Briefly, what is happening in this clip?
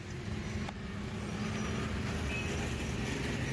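Street traffic noise.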